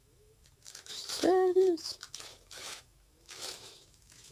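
Clear plastic wrapping crinkling and rustling in short bursts as items are handled in it, starting about half a second in. A brief voice-like sound is heard about a second in.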